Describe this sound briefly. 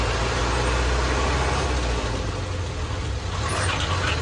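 Steady low rumble of vehicle noise, with a few short high-pitched tones scattered through it.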